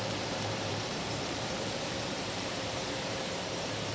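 Steady hiss with a low hum from a tabletop grill: meat sizzling on the grill with the ventilation running.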